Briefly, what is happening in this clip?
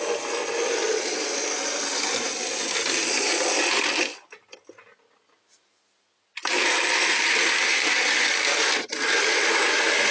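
Fleischmann 'Anna' model works locomotive running on model railway track, its small electric motor whirring with the rattle of its wheels.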